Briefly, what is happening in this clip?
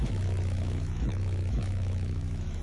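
Car audio system with twelve 12-inch subwoofers playing a bass-heavy track very loud. Deep sustained bass notes step between pitches.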